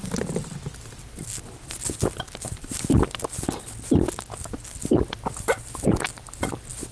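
A person chewing crunchy food close to the microphone, one crunch about every second.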